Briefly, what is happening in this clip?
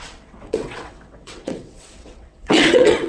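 A person coughing, in short bursts.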